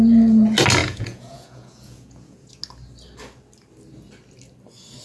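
People eating noodles at a table: quiet chewing and small clicks of a fork against a plate, with one sharp clatter about half a second in after a short hum.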